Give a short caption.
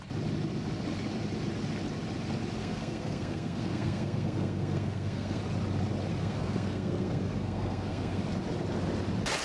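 Sailboat's inboard Vetus M3.29 diesel engine running steadily at low speed.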